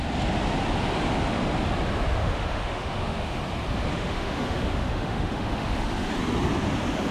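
Waves breaking and washing up on a sandy beach in a steady rush, with wind buffeting the microphone.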